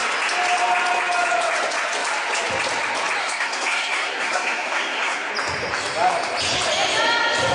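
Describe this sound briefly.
A basketball bouncing on a wooden court during live play, with players' sneakers and shouting voices echoing in a large gym.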